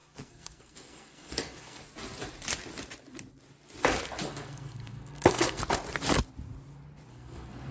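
Plastic garbage bags crinkling and rustling as they are carried, with handling knocks and a cluster of louder bumps around the middle. A low steady hum comes in about halfway through.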